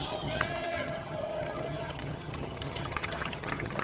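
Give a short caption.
Voices calling and shouting across a baseball field: scattered players' and bench chatter.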